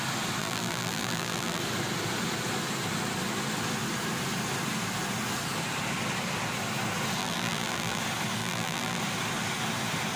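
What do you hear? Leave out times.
Rice mill machinery running steadily, hulling and milling palay into rice: an even, loud mechanical din.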